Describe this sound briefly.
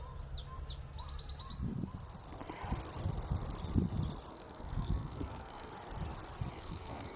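Grasshopper warbler reeling.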